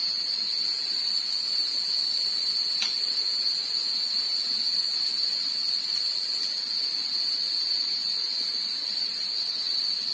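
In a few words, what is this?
crickets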